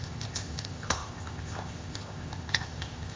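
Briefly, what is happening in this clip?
A Shiba Inu puppy chewing and crunching dry kibble from a bowl, with irregular crunches, over a steady low hum.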